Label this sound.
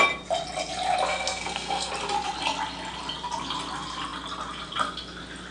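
pouring liquid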